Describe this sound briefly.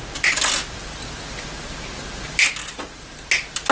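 Hands handling small decorations and greenery: a few sharp clicks spread through.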